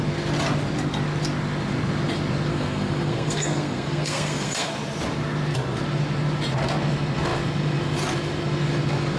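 A metal spatula scraping and tapping on a steel ice-cream cold plate as strips of frozen ice cream are pushed up into rolls, giving short sharp scrapes and clicks over a steady machine hum.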